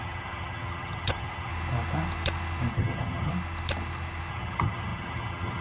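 Computer mouse clicking: three sharp clicks, roughly a second or more apart, and a fainter one near the end, over a steady low electrical hum.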